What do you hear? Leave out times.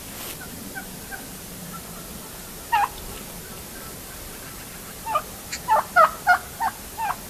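Wild turkeys calling close by.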